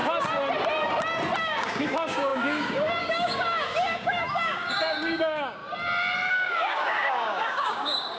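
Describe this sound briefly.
Basketball being dribbled on a hardwood gym floor during play, with many overlapping voices shouting throughout.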